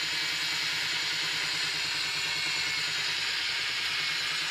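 Cordless angle grinder fitted with a finger-file belt sander attachment, running steadily as its narrow sanding belt grinds down a weld on a crankshaft. It is a loud, even grinding hiss with a high whine and a faint rhythmic throb underneath.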